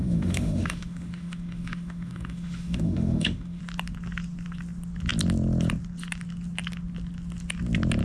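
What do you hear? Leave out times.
Newborn French bulldog puppies suckling at their mother, a dense run of small wet smacking clicks.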